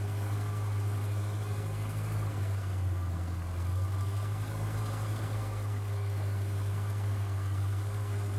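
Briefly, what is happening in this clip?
Longtail boat's engine running steadily under way.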